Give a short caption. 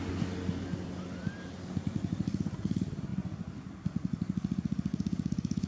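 A small engine running steadily close by.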